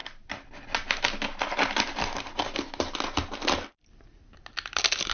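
Knife cutting into the crisp skin of a rolled roast pork belly (lechon belly), with a dense run of crackling crunches. The crackling is loudest from about half a second in to about three and a half seconds in, then drops off sharply, and a few quieter crackles follow.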